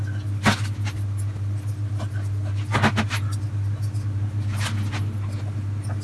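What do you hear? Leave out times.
Short soft rustles and light scrapes of hands pressing pizza dough squares into a metal muffin tin, a handful of separate strokes, over a steady low hum.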